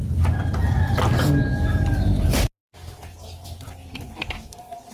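A rooster crowing: one long, held call that cuts off suddenly about two and a half seconds in. After it come a few faint clicks and knocks.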